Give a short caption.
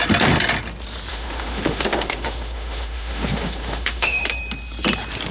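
Scrap bicycle frames and parts clinking, rattling and scraping against each other as they are handled and shifted.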